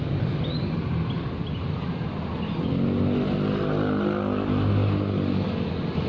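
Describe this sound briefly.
Motor vehicle engine running nearby over a steady low hum.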